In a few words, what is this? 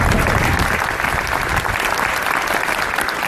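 applause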